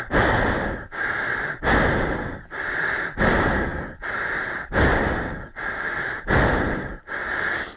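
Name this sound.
breathing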